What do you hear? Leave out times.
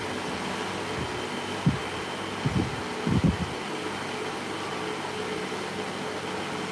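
Steady low machine hum.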